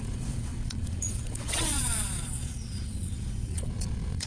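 Sharp clicks and a short whir that falls in pitch from a baitcasting reel being worked, over a steady low hum. The loudest click comes near the end.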